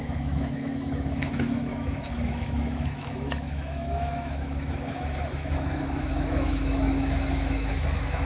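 Car ferry's engine running steadily as the loaded ferry moves off the dock, a low hum that grows a little louder about five and a half seconds in.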